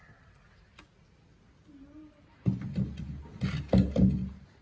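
A cluster of knocks and clattering thumps over about two seconds, starting a little over halfway in and loudest near the end, with a heavy low rumble beneath.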